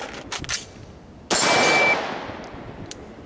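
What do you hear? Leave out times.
A shot timer beeps, and an AR-style rifle fires one shot at once.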